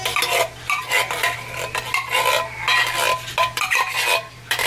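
Irregular metallic knocks and clinks from a tin can of condensed cream of celery soup being handled upside down as the thick soup slides out into a plastic mixing bowl. A steady low hum sits underneath.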